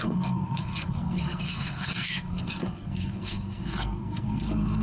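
Square sheet of origami paper being folded by hand: faint, irregular rustling and scraping as a corner is folded over and the crease is pressed down with a fingertip, over a low steady hum.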